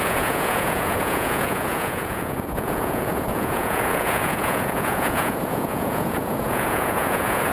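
Wind noise from airflow rushing over the camera's microphone in paraglider flight: a loud, steady rush.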